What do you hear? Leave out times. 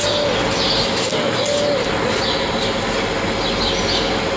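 Small birds chirping in quick repeated notes in the background, with a few sharp clicks.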